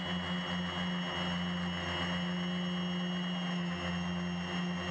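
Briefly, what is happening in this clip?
Rotor Concept HPQ1 quadcopter's electric motors and propellers in steady flight, heard close up from the craft's own onboard camera: a continuous hum with several high whining tones above it.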